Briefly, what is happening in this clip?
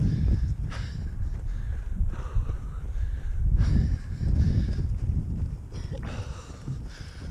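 A runner breathing hard, with footsteps on a grass trail, heard through a close action-camera microphone. Low wind and handling rumble swells and fades throughout.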